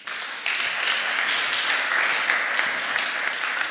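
An audience applauding. The clapping starts a moment in and holds steady.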